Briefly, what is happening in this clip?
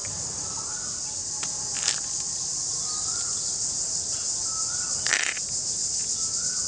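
Steady, high-pitched insect chorus, like crickets, under scattered sharp plastic clicks and taps as a hollow plastic toy ball is handled, twisted open and filled with candies.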